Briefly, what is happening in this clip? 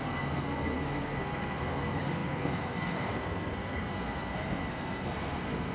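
Osaka Metro 30000 series subway train pulling out of an underground station: a steady rumble of wheels on rail with a thin, steady high whine, echoing under the platform roof.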